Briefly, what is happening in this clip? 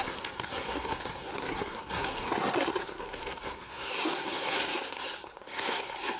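Drainage rock pouring out of a bag into a trench over a perforated drain pipe: a steady crunching, rattling rush of stones that eases off briefly a few times.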